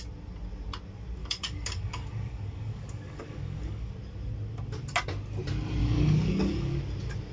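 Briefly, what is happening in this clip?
Scattered clicks, taps and light knocks of metal and plastic parts being handled and screwed together as a height-measuring rod is fitted to a weighing scale's column.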